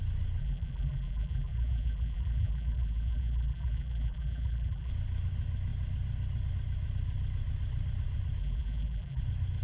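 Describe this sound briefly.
Single-engine propeller airplane's piston engine and propeller running at low taxi power, a steady low drone that shifts slightly in pitch a few times.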